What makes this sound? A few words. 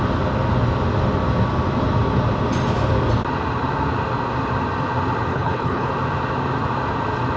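glass furnace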